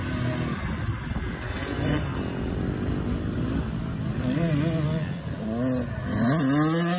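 Kawasaki KX100 dirt bike's two-stroke single-cylinder engine being ridden on a dirt track, revving up and down; near the end it accelerates past close by, its pitch rising, at its loudest.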